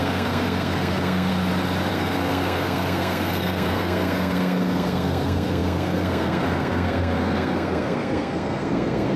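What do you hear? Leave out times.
A Class 156 Sprinter diesel multiple unit running into the platform.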